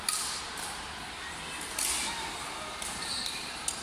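Badminton rackets striking a shuttlecock during a rally: a few sharp hits spaced irregularly, echoing in a large hall, over a background of chatter.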